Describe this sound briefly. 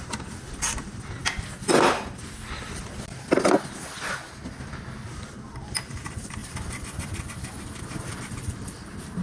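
Metal hand tools clinking and knocking against an engine cylinder head and its bolted-on camshaft locking tool.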